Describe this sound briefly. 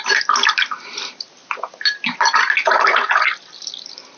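Paintbrush being swished and knocked about in a glass jar of rinse water, in two bouts of splashing and small clinks against the glass.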